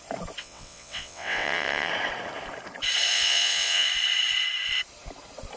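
Scuba diver breathing underwater through a full-face-mask regulator: rushes of hissing air and bubbling come in cycles a few seconds apart, with quieter gaps just after the start and about five seconds in.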